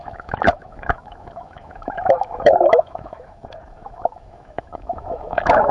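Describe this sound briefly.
Water heard from an action camera held beneath the surface: a muffled, steady gurgle with many short sharp clicks and knocks, and three louder sloshing swells.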